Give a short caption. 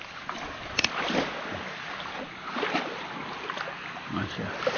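Shallow sea water sloshing and splashing around a person wading at the waterline.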